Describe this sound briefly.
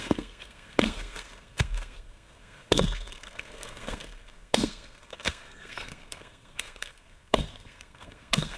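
Hand saw cutting through wood.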